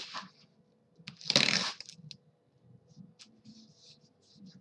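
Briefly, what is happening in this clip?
Double-sided score tape being pulled off its roll, torn and pressed down along the edges of a chipboard panel: a series of short, irregular ripping and rustling noises.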